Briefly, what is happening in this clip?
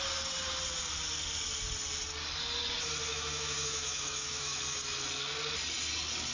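Angle grinder with a quarter-inch double-blade wheel cutting out the cracked mortar joints of a concrete block foundation wall. It makes a steady, harsh grinding, and the motor's tone wavers as the wheel bites and eases.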